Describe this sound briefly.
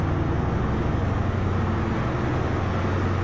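A Class 43 HST power car's diesel engine gives a steady low drone as the train pulls slowly past under the station roof.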